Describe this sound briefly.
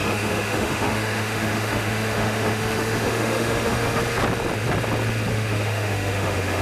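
Vehicle driving through city traffic, as picked up by its dashcam: a steady engine drone under dense road and wind noise.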